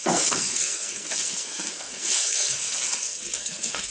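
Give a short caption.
Goats eating long green fodder blades at a wooden feeding rail: a dense, crisp rustling and crackling of leaves being pulled, torn and chewed, with many short crunches throughout.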